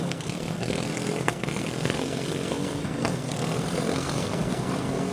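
Several stock riding lawn mower engines running and revving together, with a sharp knock about a second in.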